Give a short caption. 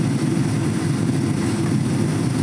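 Steady low roar of an airliner in flight heard inside the cabin: engine and airflow noise.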